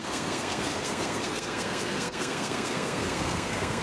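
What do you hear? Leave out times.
Steady rush of the Kayoufeng Waterfall's falling water.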